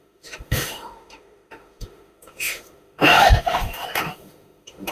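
Hand tools and metal parts knocking faintly on a first-generation Yamaha R1 engine block as the fourth piston is worked out. About three seconds in comes a loud rough burst of noise lasting about a second.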